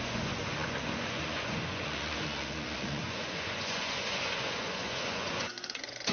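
Ocean waves breaking and washing up on the beach, a steady rush with wind on the microphone. Near the end it drops away and a strummed guitar chord comes in.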